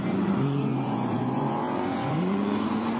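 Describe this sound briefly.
Off-road race car engines revving hard, the pitch climbing and falling as the cars accelerate and ease off.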